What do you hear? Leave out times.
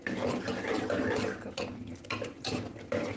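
A ladle stirring mushrooms and peas in thick masala gravy inside a metal pressure cooker, scraping and clinking irregularly against the pot.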